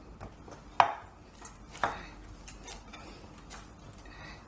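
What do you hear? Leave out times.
Hands kneading oiled pizza dough in a glass bowl: faint handling clicks and a handful of sharp knocks against the glass bowl, spread unevenly.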